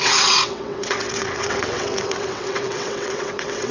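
Stick (MMA) welding arc from an inverter welder with a 3.2 mm electrode on rusty thick steel. A short loud hiss about half a second in as the arc is struck, then a steady crackling sizzle as the rod burns, over a steady humming tone.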